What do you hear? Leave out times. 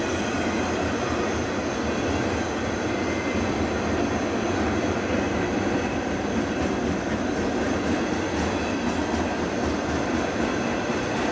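Freight train of autorack cars rolling past close by: a loud, steady noise of steel wheels on rail that holds at the same level throughout.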